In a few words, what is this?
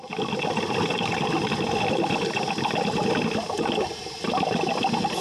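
water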